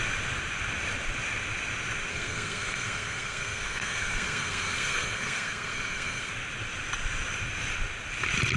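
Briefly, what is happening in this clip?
Whitewater rapid rushing and breaking around an inflatable kayak, waves washing over its bow.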